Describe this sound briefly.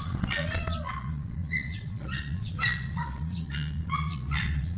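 Birds chirping over a steady low hum.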